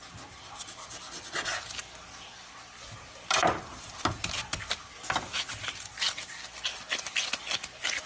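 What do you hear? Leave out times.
Chef's knife cutting through a beef rib roast and knocking on a wooden cutting board, with scattered knocks and rubbing as the steaks are handled.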